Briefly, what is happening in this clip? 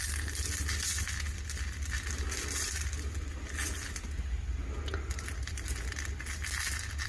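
Chunky glitter shaken from a shaker-top jar, pattering and rustling in repeated bursts onto paper and a wet epoxy-coated tumbler, over a low steady hum.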